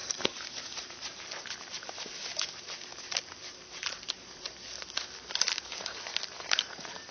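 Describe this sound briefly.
A goat chewing and tearing a fresh green leaf: an irregular run of small crunches and crackles.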